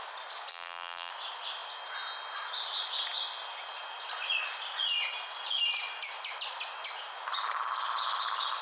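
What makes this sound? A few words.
birds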